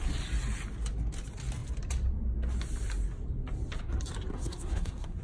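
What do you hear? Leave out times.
Clear plastic Adaptaroll book-covering film crinkling and rustling as hands smooth and fold it flat on a table, with many irregular small crackles.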